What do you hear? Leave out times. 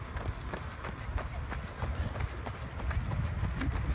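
Footfalls of a small pack of runners on a rubberised running track, under a steady rumble of wind buffeting a moving microphone.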